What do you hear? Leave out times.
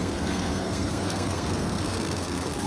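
Robotic arc-welding torch laying a weld.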